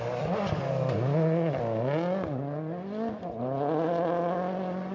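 Rally car engine running hard, its note dropping and climbing again several times in quick succession as the driver lifts off and shifts, ending on a long steady climb.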